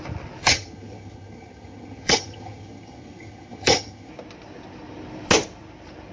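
Sledgehammer blows on a handled tool held against a red-hot steel bearing ring on an anvil: five sharp metallic clangs, evenly spaced about a second and a half apart.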